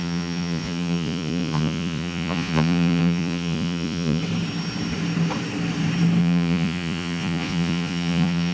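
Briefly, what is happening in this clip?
High-speed crossed-gantry 3D printer running a print: its motors hum in shifting low tones as the print head darts back and forth, over the steady whir of its cooling fans and a thin, steady high whine.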